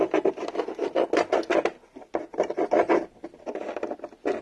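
Plastic RC truck body shells being handled: a quick run of light taps, clicks and rubs, with a brief pause about two seconds in.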